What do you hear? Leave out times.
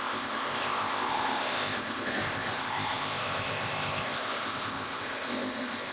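Stationary woodworking machine running steadily with a constant motor hum while a wooden board is fed across its table.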